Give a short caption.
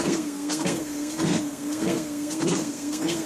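Treadmill running under a walker.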